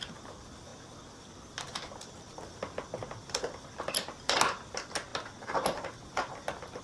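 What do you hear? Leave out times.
Irregular clicks and taps of small metal bolts and washers being set and handled on a car's front splitter, with a few brief stretches of rustling.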